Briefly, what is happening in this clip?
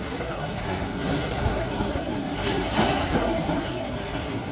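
Vintage Milan Class 1500 tram running on street rails: steel wheels rumbling and clattering as it rounds a curve and passes close.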